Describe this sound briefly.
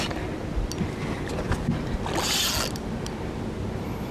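Spinning fishing reel being cranked to bring in a hooked fish.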